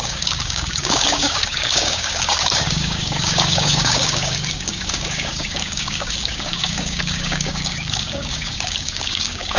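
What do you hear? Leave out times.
Water trickling and splashing as a flock of ducks swims and dabbles in a shallow, muddy stream, with many small splashes and bill-dabbling ticks throughout.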